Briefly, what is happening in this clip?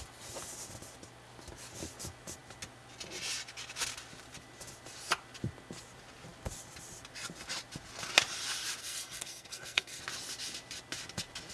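A sheet of slightly thick colored drawing paper being folded by hand, rubbing and sliding on the table, with sharp crackles as the creases are pressed flat. It comes in irregular bursts with short pauses between them.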